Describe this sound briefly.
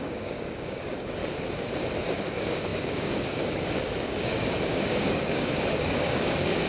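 Wind rushing over the microphone of a handlebar-mounted camera on a bicycle descending a hill, growing steadily louder as the bike picks up speed.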